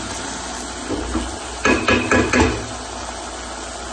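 Vegetables sizzling steadily in a frying pan. About one and a half seconds in, a wooden spoon strikes the pan four times in quick succession, each a sharp clatter.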